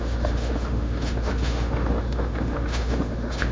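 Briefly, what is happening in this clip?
A pot of Korean seaweed soup (miyeokguk) boiling: steady bubbling with scattered pops and clicks.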